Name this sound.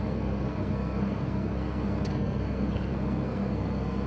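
machine hum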